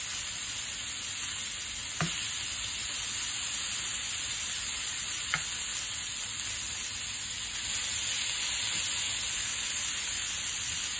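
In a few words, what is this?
frying food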